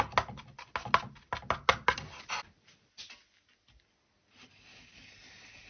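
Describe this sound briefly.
Plastic spreader scraping two-part body filler.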